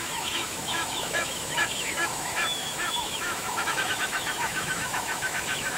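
Egyptian goose honking in a run of short, repeated calls, faint. The calls come faster and closer together from about halfway through.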